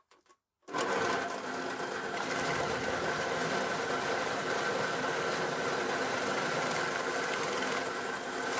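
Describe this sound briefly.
Electric drill boring a 40 mm hole in a wooden beam with a Forstner bit: a steady motor whine over the bit's cutting noise.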